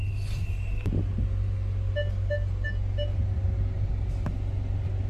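Steady low rumble of a car in slow traffic, heard from inside the cabin. A thin high tone fades out about a second in, and four short beeps come in quick succession about two seconds in.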